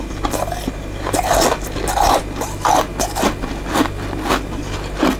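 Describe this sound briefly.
Close-up crunching and chewing of chunks of freezer frost.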